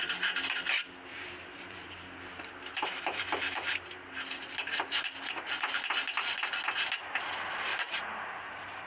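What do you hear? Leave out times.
Stiff bristle brush scrubbed back and forth over dirty steel suspension parts, rapid repeated scratching strokes as the mounting area is cleaned of dirt.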